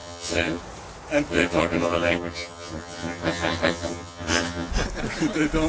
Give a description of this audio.
landscape architect david fadovic talking about his memories of growing up in-between bratislava and vienna